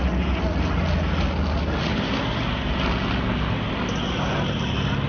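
A piston-engine propeller warbird flying past, its engine drone steady.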